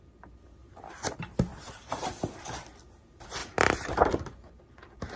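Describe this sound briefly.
Pages of a hardcover picture book being turned and handled.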